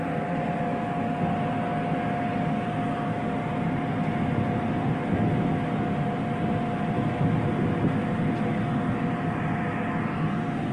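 Steady ship's machinery noise, a dense even rumble with a constant mid-pitched whine running through it.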